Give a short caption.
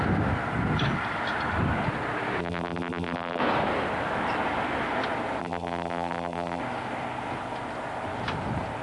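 Wind buffeting a camcorder's microphone in low, gusty rumbles.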